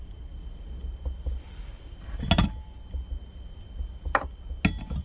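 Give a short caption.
Steel sprockets of a bicycle cassette clinking as they are picked up and handled. There are a few sharp metallic clinks.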